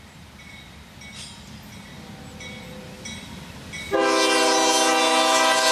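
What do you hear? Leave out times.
CSX freight train with three diesel locomotives approaching slowly, the engine rumble growing louder.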